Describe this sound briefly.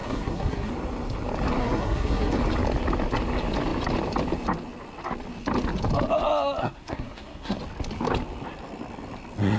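Mountain bike descending a rough, dry dirt trail: tyres grinding over dirt and rocks, with constant rattles and knocks from the bike as it hits bumps.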